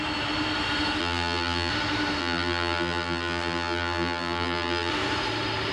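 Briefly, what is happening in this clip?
Four jet engines of a Boeing 747-400 running at taxi power, a steady rumble with several high, steady whining tones.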